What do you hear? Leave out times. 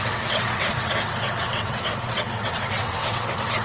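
Jack Russell terrier panting.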